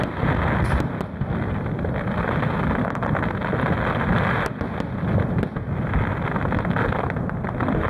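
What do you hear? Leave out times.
Many aerial firework shells bursting in quick succession: a dense run of sharp bangs and crackles over a continuous low din.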